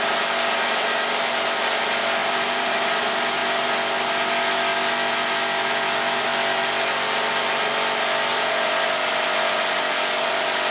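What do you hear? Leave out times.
Impact drill boring into a building's exterior wall, running loudly and without a break with a steady high-pitched whine.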